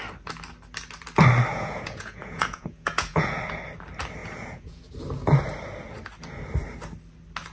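Cardboard game tiles being handled and pressed into a 3D-printed plastic holder: scattered light clicks and taps, with short rustling slides between them.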